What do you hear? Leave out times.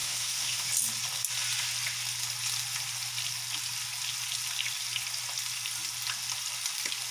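Battered squid rings deep-frying in hot oil in a pan: a steady sizzling hiss with fine crackling, and a few sharp clicks as metal tongs turn the rings. A steady low hum runs underneath.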